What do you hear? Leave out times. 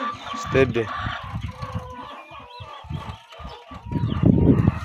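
Chickens in the background.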